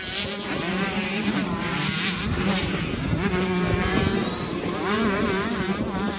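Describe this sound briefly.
Several youth motocross bikes racing by, their engines revving up and down and overlapping one another, over a steady low hum.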